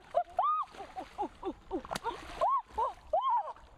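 Splashing and sloshing in shallow muddy water as a large fish is grabbed by hand, under a string of short, high, excited voice cries, about three or four a second.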